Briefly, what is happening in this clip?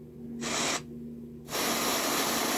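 Tecsun PL-880 receiver's speaker giving out radio static between stations while it is tuned: short bursts of hiss cut by silences as it mutes at each change.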